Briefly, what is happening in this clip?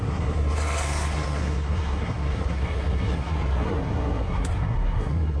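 1977 Ferrari 308 GT4 Dino's V8 engine heard from inside the cabin, running steadily at low revs.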